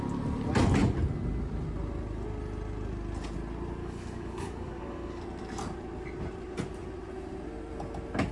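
An engine running steadily at idle, with two loud metal clanks about a second in and a couple of lighter knocks near the end, from the drawbar and jack hitched to the vehicle.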